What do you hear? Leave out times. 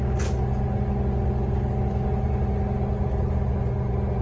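Scania N94UD double-decker bus heard from inside the passenger saloon while driving along: its diesel engine pulls steadily under a loud, steady whine from the differential.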